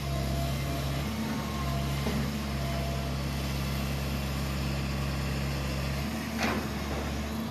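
Demolition excavator's diesel engine running steadily under load, its drone shifting a little about a second in and again near the end, with one sharp knock of the claw working debris shortly before the end.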